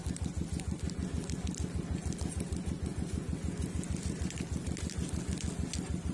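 A small engine running steadily at an even, rapid pulsing beat, with a few light clicks over it.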